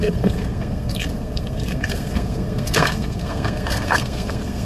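Crispy fried fish batter crunching as the fish is handled, a few sharp crunches, the loudest about three seconds in and another a second later.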